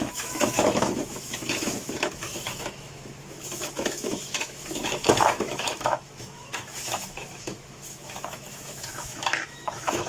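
Clear plastic wrapping crinkling and hard plastic incubator parts knocking and clattering as they are handled and unpacked, in irregular short bursts.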